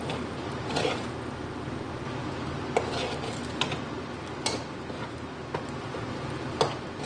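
Metal spatula scraping and clinking against a metal wok as rice is stir-fried, with a steady frying sizzle underneath. There are about five sharp clinks of the spatula on the pan.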